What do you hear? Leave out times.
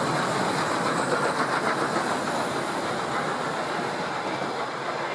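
Soviet L-class 2-10-0 steam locomotive L-5289 and its passenger coaches passing close at speed.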